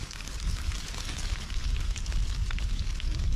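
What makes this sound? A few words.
dripping water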